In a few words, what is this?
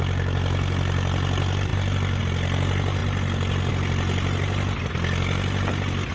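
tractor engine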